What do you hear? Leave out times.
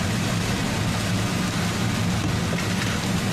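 Beef pot roast sizzling steadily as it browns in olive oil in a cast-iron skillet.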